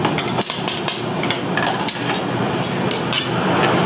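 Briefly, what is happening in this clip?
A steel ladle and spoons clinking and knocking against stainless steel pots and bowls again and again as broth is ladled out, over a steady kitchen background noise.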